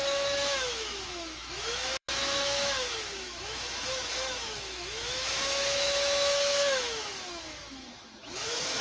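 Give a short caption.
Electric paint spray gun spraying black paint in about eleven short bursts. Each burst is a motor whine with a hiss of spray that slides down in pitch as the trigger is let go.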